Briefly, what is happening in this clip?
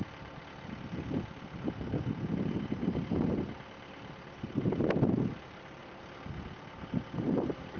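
Hitachi EX75US-5 excavator's diesel engine running while the boom, arm and bucket are worked, rising in loud surges under hydraulic load between steadier, quieter stretches, with clanking and rattling from the working machine.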